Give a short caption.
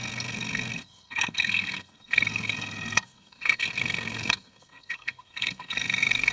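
Wood lathe motor whining at a steady pitch.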